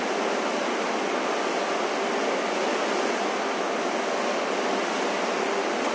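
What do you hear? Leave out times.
A steady, even rushing noise with no rhythm and no change.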